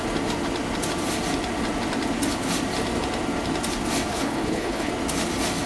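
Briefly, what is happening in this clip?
Hanwha DECAN F2 pick-and-place machine running, a steady mechanical hum with a faint steady whine.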